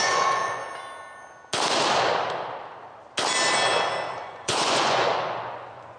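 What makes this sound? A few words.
pistol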